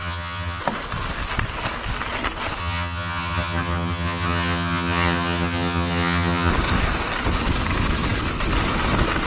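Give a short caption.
Mountain bike riding down a dirt trail: tyres rolling over dirt and gravel with wind rushing over the microphone, and scattered knocks and rattles from the bike over bumps.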